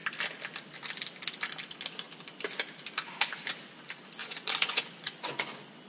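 Quick light clicks and crinkles of new connecting rod bearing shells and their wrapping being handled in gloved hands. The handling stops about five and a half seconds in.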